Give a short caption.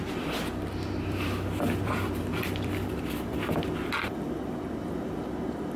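Handling of a plastic blender cup.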